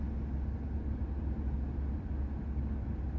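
Steady in-cab driving noise of a Renault Master motorhome cruising on a highway: a deep, even engine and road rumble with tyre hiss.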